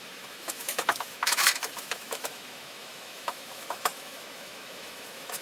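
Short clicks and taps of a paintbrush working paint onto a painted board, with a brief burst of rustling about a second in, over a faint steady hiss.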